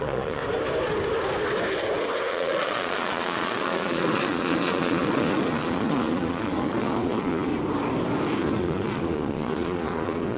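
Eurofighter Typhoon FGR4 fighter's twin EJ200 turbofans at high power with reheat lit as it flies away, a loud, steady jet noise whose pitch slowly shifts.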